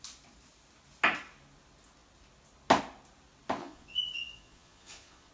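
Parrots clambering on a windowsill: a few sharp knocks and taps, the loudest about a second and a half and two and a half seconds in, with a brief high chirp about four seconds in.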